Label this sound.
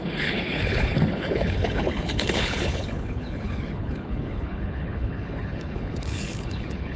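fishing reel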